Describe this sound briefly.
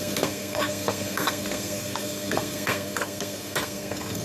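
Chopped garlic frying in olive oil in a small pan, a steady sizzle broken by many irregular clicks and pops as a metal skimmer stirs and scrapes it; the garlic is being browned to golden without burning. A faint steady hum runs underneath.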